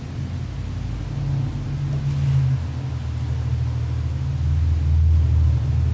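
A low rumble that swells twice, loudest a little past five seconds in.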